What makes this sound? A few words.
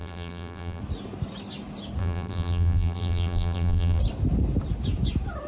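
cat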